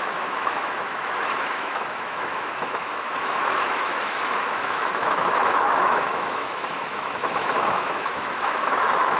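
Heavy hurricane rain, driven by the wind, pelting an RV trailer's window and roof, heard from inside the trailer. It is a steady hiss that swells louder in strong gusts about five and a half seconds in and again near the end.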